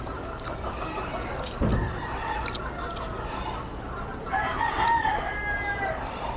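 A rooster crows once, a drawn-out call starting about four seconds in and lasting about a second and a half. A dull thump sounds about one and a half seconds in, the loudest moment.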